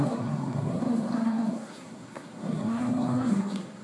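A puppy play-growling during a game of tug of war: two long, low growls, each over a second, with a short pause between.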